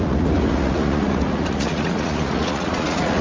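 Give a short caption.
Road traffic.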